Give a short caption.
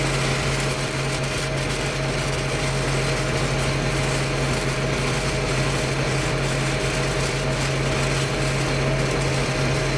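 Engine-driven welding machine running steadily under load, with the steady hiss of an arc welding a 12-inch pipe branch joint.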